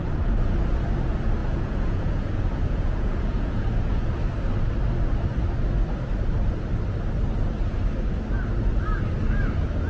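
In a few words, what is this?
traffic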